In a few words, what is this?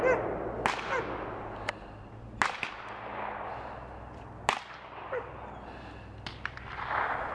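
gunshots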